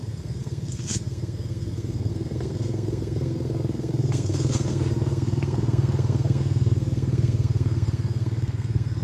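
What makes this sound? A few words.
vehicle engine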